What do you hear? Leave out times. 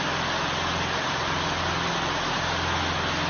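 Steady rushing background noise with a low hum that comes and goes.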